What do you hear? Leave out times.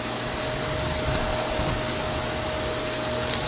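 Green Shark Navigator upright vacuum cleaner running steadily with a constant hum.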